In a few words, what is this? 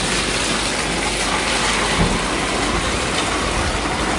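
pouring water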